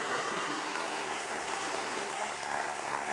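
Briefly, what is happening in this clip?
Autocross sprint cars racing on a dirt track, several high-revving engines running at once, their pitch rising and falling as the cars accelerate and back off.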